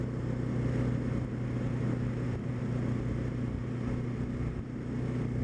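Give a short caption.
Motorcycle engine running steadily as it is ridden.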